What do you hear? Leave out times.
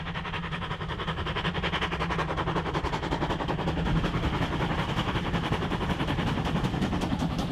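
Steam-hauled passenger train running past on the line.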